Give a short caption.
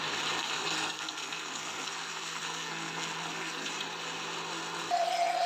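Countertop electric blender running steadily, blending peaches with ice cubes and cold water into juice.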